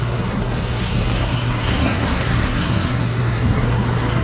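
DT-14 tractor's single-cylinder engine idling steadily with a low, even hum.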